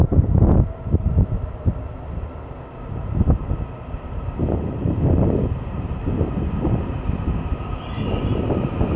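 Taiwan Railway EMU800-series electric commuter train pulling in alongside the platform, its wheels rumbling and knocking over the rail joints. A high squealing whine builds near the end as it slows.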